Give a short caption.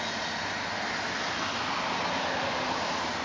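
Boeing 757-200 airliner on final approach.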